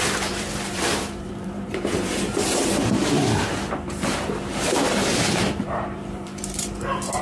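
Clear plastic wrapping crinkling and rustling in bursts as it is pulled off a hard plastic tool case. Near the end come a run of light clicks and taps, all over a steady low hum.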